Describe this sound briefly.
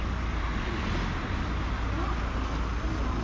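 City street ambience: a steady wash of road traffic noise with a low rumble.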